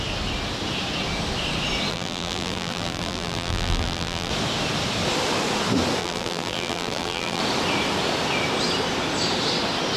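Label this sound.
birds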